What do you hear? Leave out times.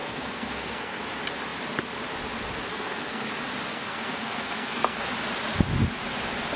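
Rain pouring steadily onto a street, a dense even hiss, with a few sharp ticks of drops striking something nearby.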